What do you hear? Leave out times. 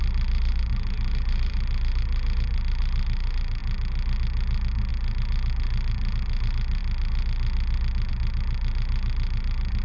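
Cessna 150's Continental O-200 four-cylinder engine and propeller running, heard from inside the cockpit.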